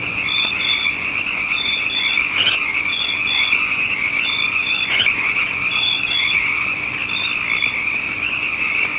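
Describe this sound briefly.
A chorus of frogs.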